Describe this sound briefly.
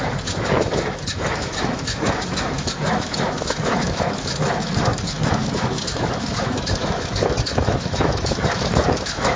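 Footsteps crunching on gravel.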